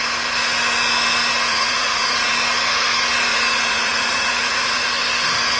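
Electric heat gun running steadily, blowing hot air over self-healing paint protection film to heal scratches in it. An even rush of air with a steady low motor hum under it.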